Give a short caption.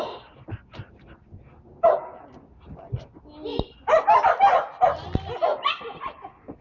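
A dog barking over and over in quick runs of short barks.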